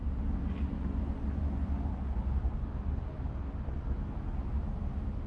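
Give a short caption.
City street traffic.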